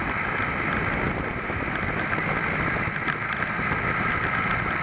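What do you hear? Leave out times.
Small two-stroke engine of an ABG (Velo) VAP moped running steadily under way, heard close up from the frame.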